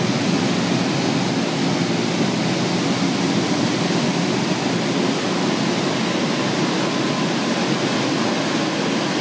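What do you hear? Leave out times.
Stainless-steel bubble washing machine for dates running: a steady rush of air-churned water and nozzle spray, with a faint steady whine beneath.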